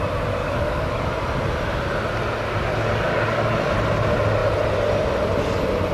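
Airbus A319 jet engines running at low taxi power as the airliner taxis after landing: a steady rumble with a constant hum.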